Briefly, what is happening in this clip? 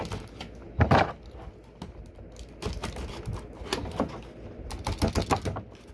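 Utility knife with a blade that is getting dull, cutting and scraping through corrugated cardboard packaging. The strokes are irregular.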